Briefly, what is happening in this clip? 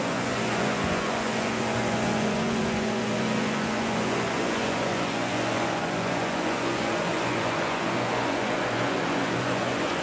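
Two large radio-controlled Vario CH-47 Chinook scale model helicopters hovering and flying, their tandem rotors and drive giving a steady, even drone of low tones with a hiss above.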